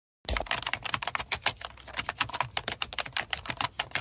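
Computer keyboard typing: a quick, uneven run of key clicks that starts about half a second in and keeps going.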